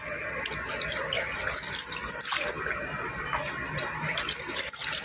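Water dripping and trickling from freshly washed raw chicken pieces draining in a perforated aluminium colander.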